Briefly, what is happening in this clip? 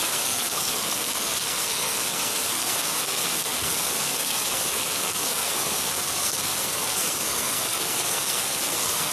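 Steady rain falling: an even hiss full of small pattering drops.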